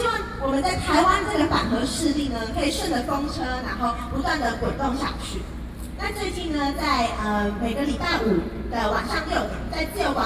A group of college students singing, Anti-Nuclear Power, Zoom H4n+ Soundman OKM II